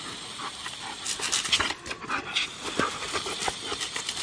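A German Shepherd panting and snapping at the jet from a garden hose, with quick irregular clicks and splashes starting about a second in. The water jet hisses steadily underneath.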